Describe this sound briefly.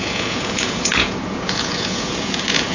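Clear plastic protective film and packaging being handled and peeled off a new iPhone 7 Plus, crinkling, with a few sharp clicks.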